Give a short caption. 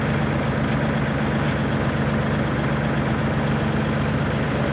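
Tracked rice combine harvester's diesel engine running steadily as the machine drives up to a trailer for loading.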